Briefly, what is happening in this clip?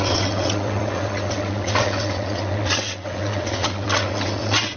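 Automatic aluminium can-seaming machine and conveyor running: a steady motor hum.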